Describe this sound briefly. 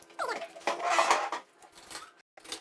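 Spoons clinking and scraping against ceramic bowls and plates while people eat, in scattered irregular clicks.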